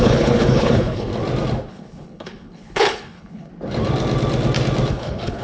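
Electric sewing machine stitching a zipper seam through vegan leather, running fast, then slowing and stopping about one and a half seconds in. A short sharp knock comes in the pause, and the machine starts stitching again about three and a half seconds in.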